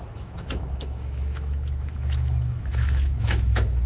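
Steady low rumble that grows louder toward the end, with scattered light clicks and taps.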